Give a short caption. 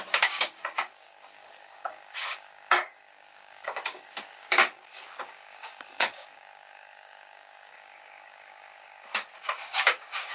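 Scattered sharp taps and knocks of wooden strips being handled and pressed onto a board.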